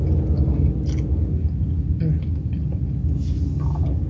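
A person chewing a mouthful of a fried chicken snack with the mouth closed, with a few faint wet clicks, over a steady low rumble inside a car.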